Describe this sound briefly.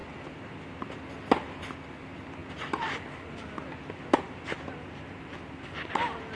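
Clay-court tennis rally.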